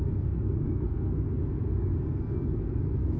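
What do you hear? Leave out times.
Steady low rumble inside the cabin of an Airbus A220 in flight, from its Pratt & Whitney PW1500G geared turbofan engines and the air rushing past the fuselage, with a faint steady whine above it.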